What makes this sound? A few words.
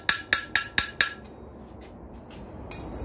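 hammer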